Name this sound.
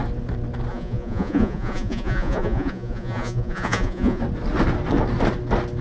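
fur handling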